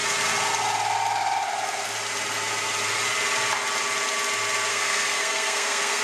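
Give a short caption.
CNC lathe machining mild-steel pipe under coolant: the spindle drive runs with a steady multi-tone whine over cutting and coolant noise.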